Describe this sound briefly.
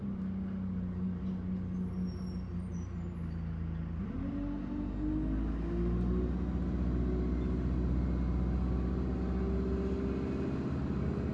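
A bus engine and drivetrain heard from inside the passenger cabin as the bus drives through town.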